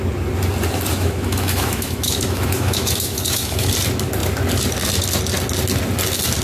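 Chocolate malt cereal balls poured into a bowl of milk, with a dense rattle of small crisp ticks starting about half a second in as they land in the milk and on each other. A steady low hum runs underneath.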